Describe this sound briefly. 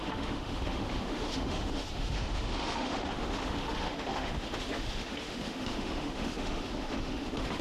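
Mountain bike rattling and clattering over rough, rocky ground, with a steady low rumble and many small knocks throughout.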